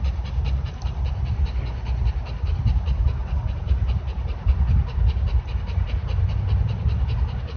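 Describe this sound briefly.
A pit bull-type dog panting fast and steadily with its mouth open, over a low rumble.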